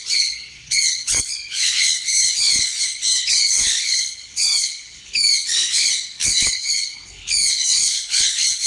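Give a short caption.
Sun conure calling over and over in quick, high, shrill chirps, with a couple of short pauses.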